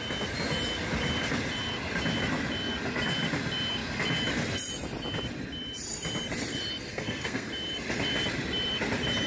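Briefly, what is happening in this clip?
Freight train's container wagons passing close by at speed: a loud, steady rumble and rattle of wheels on the rails, broken by a few sharp clanks, with a steady high-pitched whine over it.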